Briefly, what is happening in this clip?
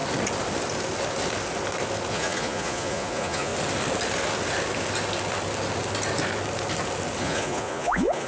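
Beef sizzling steadily on a stainless-steel tabletop barbecue grill, with occasional small clicks and clinks.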